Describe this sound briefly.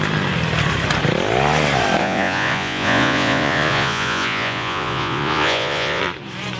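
Several motocross dirt bikes riding the track together, their engines revving up and down through the corners so the pitch rises and falls over and over, one engine note overlapping another.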